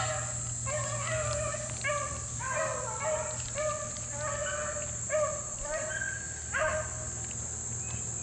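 A pack of beagles is baying in a run of short, irregular yelping calls, about one or two a second: the dogs have jumped a deer and are running its trail. A steady high insect drone goes on underneath.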